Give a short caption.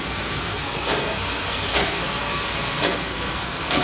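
Steam locomotive standing in steam.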